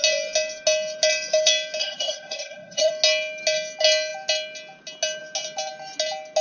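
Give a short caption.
Cowbells on grazing cattle clanking in an irregular, almost unbroken jangle of metallic strikes.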